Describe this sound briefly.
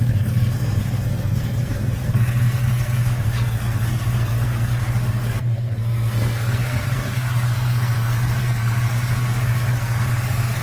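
Classic Mopar V8 engine, presented as a 426 Hemi, idling steadily with an even, low note.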